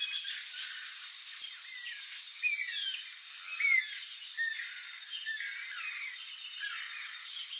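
Tropical woodland ambience: many short bird chirps and quick whistled glides from several birds, scattered through the whole stretch, over a steady high-pitched hiss.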